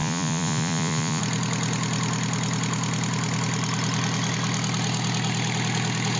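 K4D four-cylinder diesel engine idling steadily with an even, rapid clatter, running on a test stand with an open exhaust manifold and no muffler.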